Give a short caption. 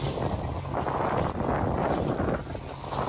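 Motorboat engine running steadily underway, a low hum under wind buffeting the microphone and water rushing past the hull. A voice calls out briefly a few times.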